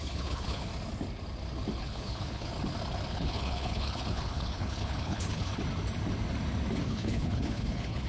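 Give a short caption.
Class 37 diesel-electric locomotive's English Electric engine running, growing louder as it draws alongside with its train.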